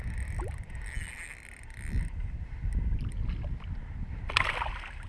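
Wind buffeting the camera microphone in a steady low rumble, over water around a small boat, with one short sharp noise a little before the end.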